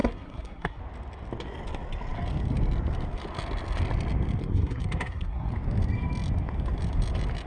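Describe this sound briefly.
Stunt scooter wheels rolling over a concrete skatepark surface.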